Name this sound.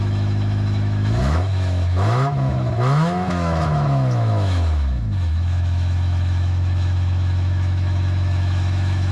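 car engine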